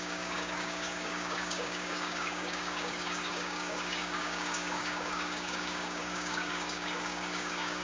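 Aquarium filter running: a steady trickle of water over a constant low hum.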